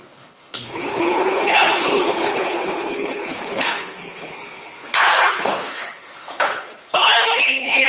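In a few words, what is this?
ozone generator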